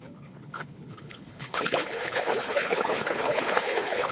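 Water splashing and sloshing as a muddy toy car is scrubbed by hand in a tub of water, starting about one and a half seconds in after a couple of light knocks.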